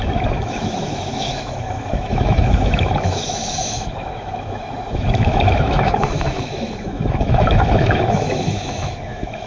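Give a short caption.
Underwater breathing through a scuba regulator: a hissing inhalation.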